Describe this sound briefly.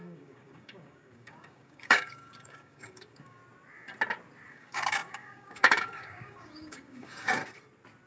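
Steel bowls, plates and utensils clinking and knocking together, with splashes of water as vegetables are washed by hand in a steel basin.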